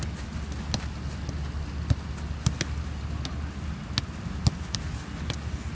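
Footballs being kicked and bouncing on grass in a passing drill: irregular sharp thuds of foot and ball, about ten in six seconds, over a steady low rumble.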